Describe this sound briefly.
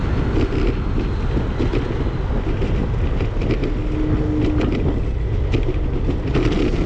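Wind blowing across the microphone of a camera riding on a moving bicycle: a steady low rumble broken by many short gusts.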